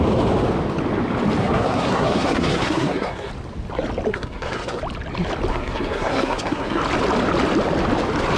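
Small waves washing up onto a sandy beach, with wind noise on the microphone.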